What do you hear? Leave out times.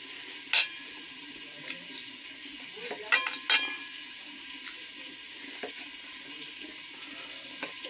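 Knife clinking and tapping against a plate while cooked meat is sliced. About a dozen sharp clicks come at irregular intervals.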